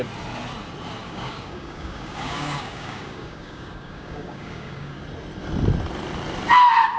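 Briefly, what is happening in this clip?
Steady outdoor background noise beside a parking lot.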